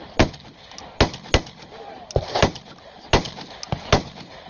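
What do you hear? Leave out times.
Benelli M4 Tactical 12-gauge semi-automatic shotgun fired in quick succession.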